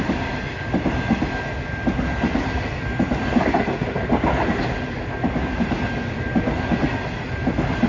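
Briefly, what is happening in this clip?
Passenger train of stainless-steel fluted carriages passing close by at speed: a steady rush of wheels on rail with a rhythmic clickety-clack of the wheels.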